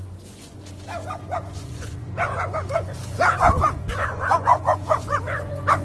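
A frightened small puppy yelping and barking in quick, high, repeated cries that start about half a second in and come thicker and louder from about halfway. A steady low hum runs underneath.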